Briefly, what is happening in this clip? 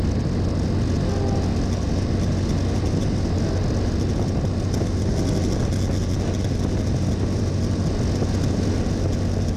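Motorcycle engine running at a steady highway cruise: a constant low drone, with an even rush of road and air noise over it.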